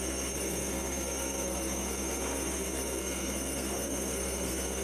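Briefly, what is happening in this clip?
Okuma spindle motor driven by a VAC-Drive Unit A on a test bench.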